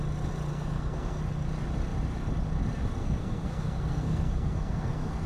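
Motorcycle engine running steadily at low speed while riding slowly through street traffic, with road and wind noise on top.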